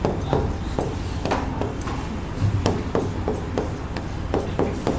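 Writing on a board as an equation is worked out: a run of short taps and scratchy strokes, two or three a second, over a low steady hum.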